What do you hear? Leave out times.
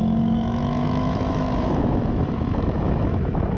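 GY6 150cc single-cylinder four-stroke scooter engine pulling under way, its exhaust made louder with washers. After a rough rumble.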